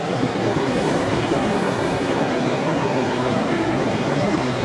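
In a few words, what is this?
electric locomotive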